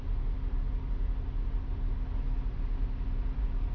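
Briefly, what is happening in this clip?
Double-decker bus running steadily, heard from the upper deck: a low engine rumble with a steady hum laid over it.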